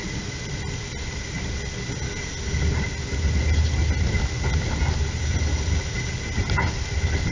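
Moving train rumbling steadily, louder from about two and a half seconds in, with two brief squeaks near the end.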